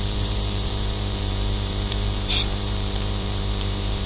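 Steady electrical mains hum with even background hiss from the recording chain. A thin high whine cuts off about a second in.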